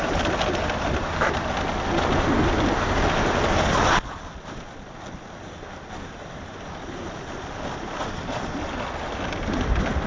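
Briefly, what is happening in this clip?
Skeleton toboggan's steel runners hissing and rumbling over the ice at speed, mixed with a steady rush of wind on the helmet-mounted microphone.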